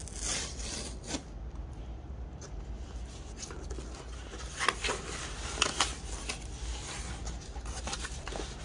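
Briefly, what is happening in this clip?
Cardboard shipping box being handled and opened.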